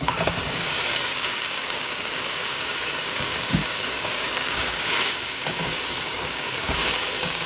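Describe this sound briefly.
Broccoli florets sizzling loudly in hot oil in a stainless steel wok as they are added and tossed with a wooden spoon.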